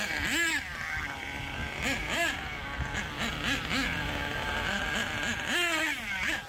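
HPI Savage RC monster truck's nitro two-stroke engine buzzing and revving up and down as it is driven. Three big revs rise and fall, and it drops back to a lower idle near the end.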